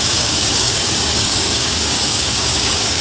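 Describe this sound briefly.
Steady rain falling on garden foliage and flower pots: an even hiss flecked with many small drop ticks.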